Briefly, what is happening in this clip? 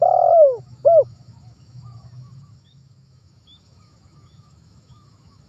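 Spotted dove cooing.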